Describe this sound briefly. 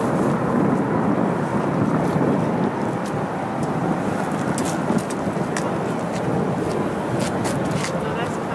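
Jet engine noise from a Boeing 737-800's CFM56 engines as it rolls out along the runway after landing.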